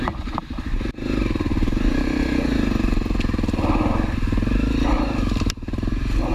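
Honda CRF250L's single-cylinder four-stroke engine running as the dirt bike rides across leaf-covered forest floor, close to the microphone, with two brief drops in the sound.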